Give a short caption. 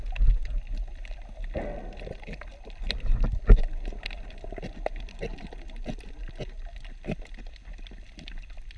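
Muffled underwater sound picked up through a GoPro's waterproof housing: a continuous gurgling wash of moving water over a low rumble.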